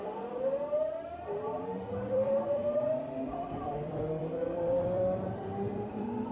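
Tokyu 9000 series electric train accelerating: its VVVF inverter whines in a series of rising tones, each new one starting lower as the pitch steps up, over a lower traction-motor hum that also climbs.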